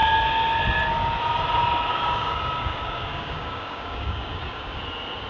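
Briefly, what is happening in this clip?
Bombardier Regina X52 electric multiple unit pulling away: its electric traction motors whine, rising slowly in pitch as it accelerates, over a low rumble of wheels on the track.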